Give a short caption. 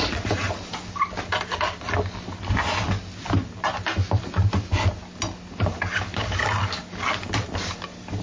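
Heavyweight copper strip being pressed and bent by hand around a wooden template with a wooden-handled metal forming tool: irregular scraping, clicking and tapping of metal on wood, over a low steady hum.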